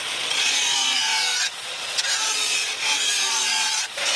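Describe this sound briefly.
Electric angle grinder grinding a steel sword blade, a loud hiss with its pitch wavering as the disc bites, broken off and restarted several times.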